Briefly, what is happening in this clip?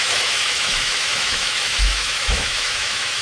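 Broccoli florets sizzling with garlic in a hot stainless steel frying pan, a steady frying hiss.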